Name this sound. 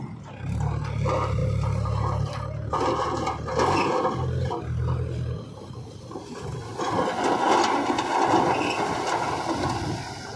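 dumping soil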